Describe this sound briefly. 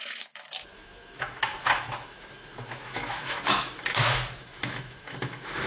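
Hard plastic clicking, tapping and scraping as a clear plastic light-guide housing is pushed and worked into the lighter-socket opening of a BMW E46 centre console trim.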